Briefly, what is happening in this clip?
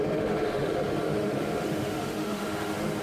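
Dark ambient horror drone: a steady, dense hum with several held tones layered over a hiss.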